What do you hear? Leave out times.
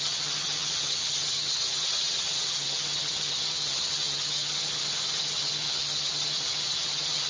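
UDI U818A quadcopter's motors and propellers whirring loudly as heard from its onboard camera, a steady low hum under a high whine, the pitch wavering a little.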